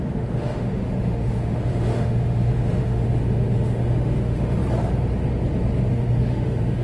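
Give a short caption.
Steady engine and tyre noise of a vehicle driving along a paved road, heard from inside the vehicle: a continuous low drone with road hiss above it.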